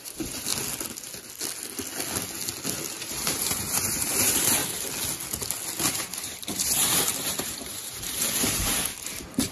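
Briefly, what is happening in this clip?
Packaging crinkling and rustling as parts are handled and unwrapped from a shipping box.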